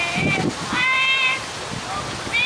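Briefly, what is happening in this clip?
A human voice imitating a bird call, played back through a small portable loudspeaker.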